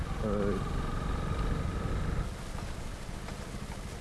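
Honda CRF250L single-cylinder four-stroke engine running at low revs as the motorcycle slows down on a dirt road, easing off about two and a half seconds in.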